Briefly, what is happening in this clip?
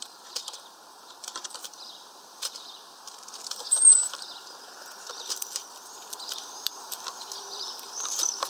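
Great tits and a greenfinch feeding at a seed tray: many sharp clicks of beaks pecking and cracking sunflower seeds on the plastic tray, wings fluttering as birds come and go, and short high chirps.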